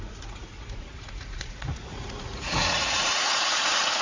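Steamed broccoli and snap peas tipped into a hot oiled frying pan: after a few faint clicks, a loud sizzle starts suddenly about two and a half seconds in and keeps going as the wet vegetables hit the hot oil.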